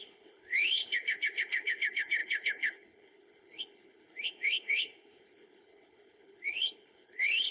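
A songbird singing clear whistled phrases. A rising whistle leads into a rapid run of about a dozen short falling notes, followed by a few single rising notes, and the phrase begins again near the end.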